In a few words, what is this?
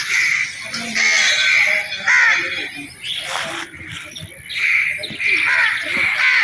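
crow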